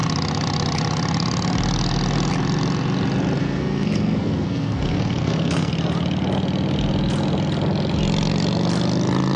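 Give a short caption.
Motorcycle engine running steadily at cruising speed, with a constant rush of wind over the microphone.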